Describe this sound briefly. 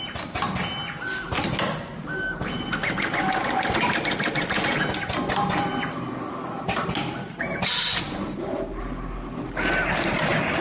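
Automatic multicore cable cutting, stripping and crimping machine running its cycle, a fast mechanical clatter of clicks and knocks from its pneumatic cylinders and feed mechanism.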